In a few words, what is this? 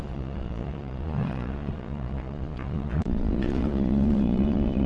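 vehicle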